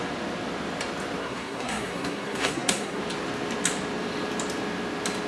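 Scattered short metallic clicks and ticks from the laser housing and its mounting hardware being handled as the unit is fitted to a ceiling plate, over a steady room hum.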